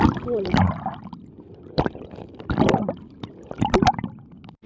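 Shallow seawater splashing and sloshing, broken by a few short, sharp splashes.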